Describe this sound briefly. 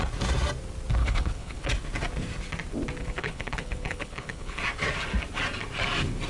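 Paper greeting cards and an envelope being handled: irregular crinkling, scratching and tapping of card stock.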